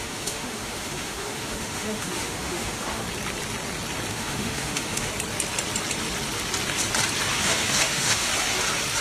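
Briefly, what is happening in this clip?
Meat chunks frying in hot oil in a steel karahi: a steady sizzle with fine crackling that grows louder.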